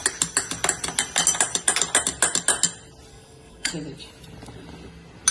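A spoon stirring coffee in a glass mug, clinking rapidly against the glass for about three seconds, then stopping; a few more clinks come near the end.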